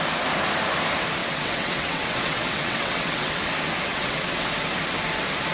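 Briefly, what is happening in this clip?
Christ Centus automatic rollover car wash at work: rotating brushes and water jets spraying a car, giving a steady rushing hiss of water with a faint steady tone underneath.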